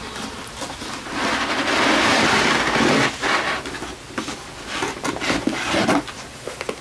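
Rustling and crinkling handling noise as a cardboard shoebox is opened and a sneaker is taken out, loudest about one and a half to three and a half seconds in, then scattered light taps and rustles that stop about a second before the end.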